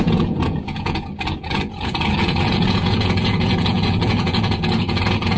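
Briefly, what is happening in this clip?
Donzi speedboat's supercharged inboard engine running on its trailer, fed by a garden hose.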